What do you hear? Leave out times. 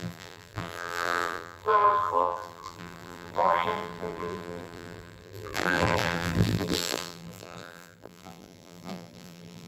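Indistinct voices in short bursts.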